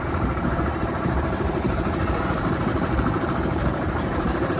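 Mini bike's small single-cylinder four-stroke engine running steadily at low revs, close to the microphone.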